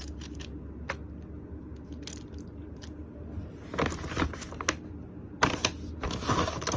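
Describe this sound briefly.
Sharp small clicks from fidget toys being handled: an infinity cube being folded over and a fidget pad's buttons being pressed.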